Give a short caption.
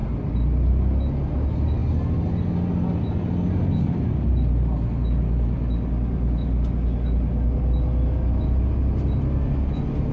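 Volvo B7TL double-decker bus's six-cylinder diesel engine and driveline heard from on board while the bus drives along, the engine note rising and stepping with faint climbing whines.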